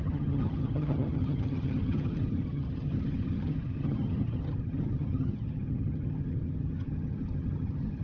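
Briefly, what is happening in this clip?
CFMOTO 450MT parallel-twin motorcycle engine running under way on a trail.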